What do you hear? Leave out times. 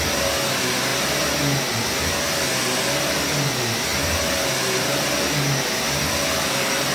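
Vax Commercial VCU-03C bagged upright vacuum cleaner running on carpet.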